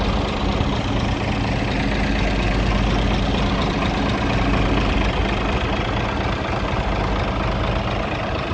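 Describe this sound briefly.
Scania R truck's diesel engine idling steadily.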